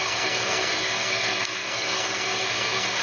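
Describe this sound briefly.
Metal-cutting bandsaw running, its blade sawing through a steel gas cylinder.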